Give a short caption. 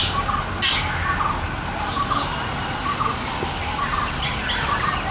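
Birds chirping.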